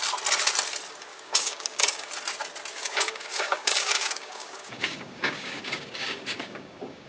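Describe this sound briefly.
Diamond sharpening plate of a KMFS Rival sharpener scraping along a folding knife's edge in quick repeated strokes.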